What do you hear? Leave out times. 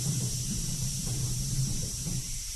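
Wooden bilona churning stick spun back and forth by a rope in a pot of dairy, giving soft, uneven swishing strokes over a steady low hum. This is hand-churning, a step in making ghee.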